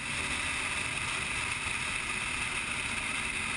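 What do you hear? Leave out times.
Sport motorcycle at speed on a track, heard over a steady rush of wind.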